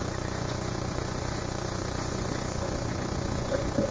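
Steady low hum with a faint even hiss underneath, unchanging and with no distinct sound events.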